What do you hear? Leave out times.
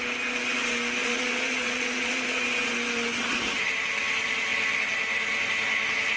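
Countertop blender running steadily, blending a smoothie of frozen berries and ice in almond milk.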